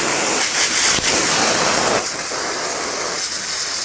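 An oxyhydrogen (HHO) gas torch flame hissing steadily as it cuts through lead. The hiss eases slightly about two seconds in.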